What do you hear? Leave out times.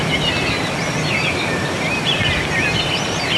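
Birds chirping and calling in a busy outdoor chorus over a low steady rush.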